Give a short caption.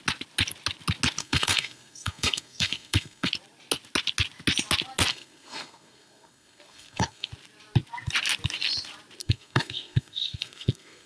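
Typing on a computer keyboard: quick, irregular runs of key clicks.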